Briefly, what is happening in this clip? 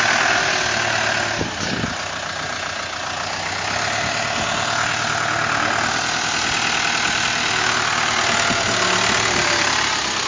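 Case IH Farmall 95 tractor's diesel engine idling steadily.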